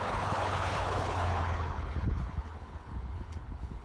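A pickup truck passing by on the street: its tyre and engine rush is strongest at first and fades away over about two seconds, leaving a low traffic rumble. A single short knock comes about two seconds in.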